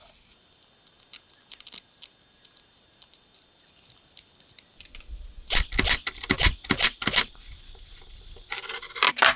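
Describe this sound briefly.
Cordless drill-driver driving screws into cedar boards in short runs.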